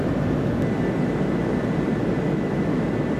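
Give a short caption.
Steady deep cabin roar inside a Boeing P-8A Poseidon twin-jet in flight.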